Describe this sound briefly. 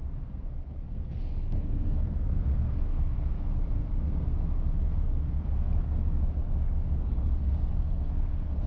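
Steady engine hum and road rumble heard from inside a vehicle cruising on a highway, with no change in speed.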